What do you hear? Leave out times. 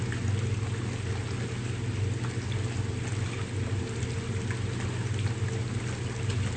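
Whirlpool bathtub jets running: a steady low pump hum under continuously churning, bubbling bathwater.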